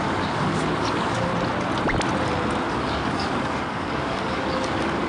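Steady outdoor background noise with a single sharp click about two seconds in.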